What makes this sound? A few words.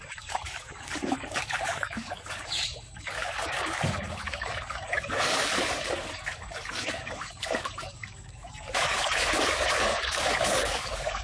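water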